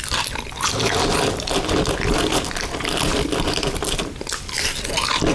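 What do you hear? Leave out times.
A person chewing and biting McDonald's french fries close to the microphone, in a run of short crunching bites.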